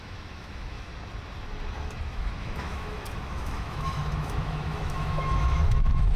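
Diesel railcar running as it pulls slowly away along the track, a low rumble that grows much louder about five and a half seconds in.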